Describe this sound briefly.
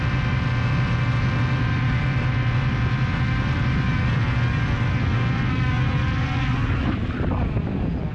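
Quadcopter drone's electric motors and propellers running with a steady, many-toned hum.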